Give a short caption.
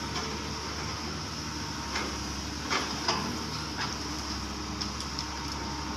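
Hydraulic excavator's diesel engine running steadily while digging, with a few short sharp knocks or clanks, the bucket working in the ditch.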